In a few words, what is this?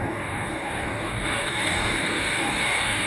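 wind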